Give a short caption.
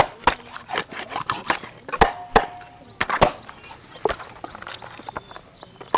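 Steel cleaver chopping a whole fish into chunks on a round wooden chopping block: an irregular run of sharp chops, some loud, each blow going through the fish into the wood.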